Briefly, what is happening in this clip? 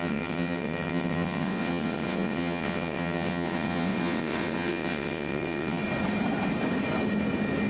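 Freight train boxcars rolling past close by: a steady rumble and clatter of steel wheels on the rails.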